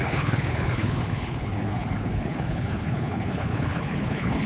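Steady low rumble of street background noise, like passing traffic, with no distinct events.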